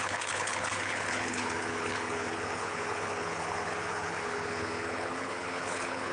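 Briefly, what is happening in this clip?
Shark Anti Hair Wrap Powered Lift-Away upright vacuum cleaner: a few clicks and knocks.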